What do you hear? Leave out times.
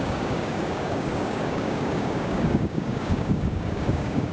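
Strong, gusty wind buffeting the microphone over rough surf breaking. These are the tropical-storm-force winds of a passing hurricane's outer bands.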